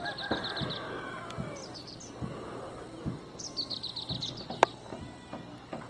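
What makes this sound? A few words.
bird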